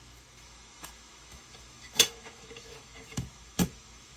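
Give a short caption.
Handling of clear hard-plastic packaging.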